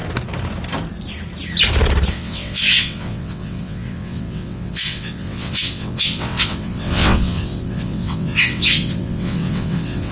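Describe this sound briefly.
A flock of budgerigars in an aviary.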